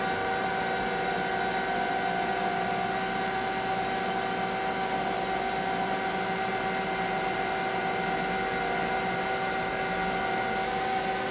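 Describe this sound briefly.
Citizen F12 CNC Swiss-type lathe running its program, a steady mechanical whine of several tones.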